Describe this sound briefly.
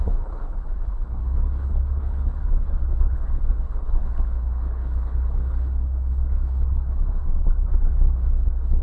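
Jeep driving on a dirt and gravel wash trail, heard from a dashboard camera in the cab: a steady low rumble of engine and tyres.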